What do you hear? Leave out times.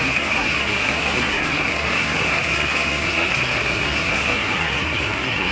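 Engine and propeller of a two-seat ultralight trike running steadily at cruise in flight, a constant loud drone with no change in speed.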